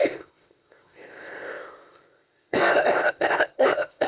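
A person's voice in a run of loud, choppy, cough-like bursts, starting a little under three seconds in, after one short vocal burst at the very start.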